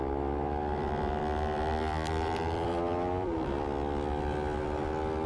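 Suzuki Satria FU motorcycle's single-cylinder engine running hard under way, its note holding steady apart from one brief dip in pitch a little past halfway.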